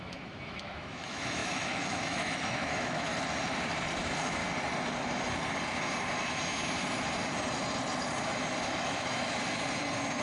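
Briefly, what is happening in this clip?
Embraer Legacy 500 business jet's twin Honeywell HTF7500E turbofans running at taxi power as it rolls past.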